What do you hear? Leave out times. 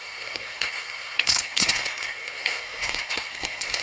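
Roasted chicken being pulled apart by hand: meat and skin tearing off the carcass in a run of small crackles and wet clicks.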